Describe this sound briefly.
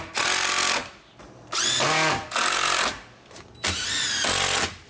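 A cordless drill whirs in a run of short bursts, driving screws into the wood framing.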